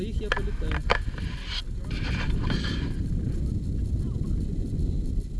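Wind buffeting the camera microphone, a steady low rumble, with two sharp clicks about half a second in and a burst of hissy rustling a little later.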